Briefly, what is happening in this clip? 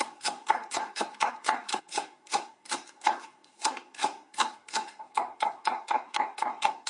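Kitchen knife thinly slicing a Japanese long onion (negi) on a cutting board.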